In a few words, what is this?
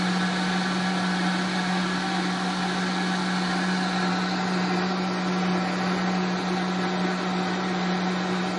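blender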